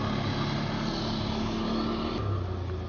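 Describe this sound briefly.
A motor vehicle passing close by.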